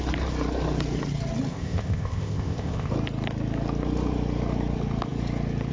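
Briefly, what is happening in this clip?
Motor scooter engine running while riding over a rough, rutted dirt road, with scattered knocks and rattles from the bumps.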